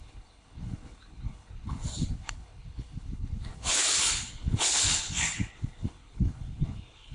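Kittens and cats eating from shared bowls: an irregular patter of soft chewing and lapping noises. About three and a half and four and a half seconds in come two loud hiss-like bursts, each under a second long.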